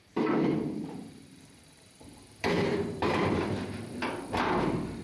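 Steel hood of a 1966 Ford Bronco being lowered and shut onto its stock latch: about four sharp metal clunks a second or so apart, as the latch pin is checked for alignment.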